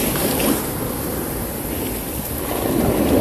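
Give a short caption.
Small sea waves breaking and washing up over a sloping concrete seawall, coming in swells.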